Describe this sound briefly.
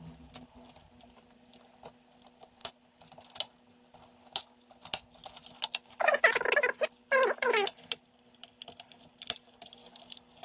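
Amstrad CPC464 keyboard parts, a steel plate and a plastic key frame, being handled and clipped together: scattered light clicks and taps.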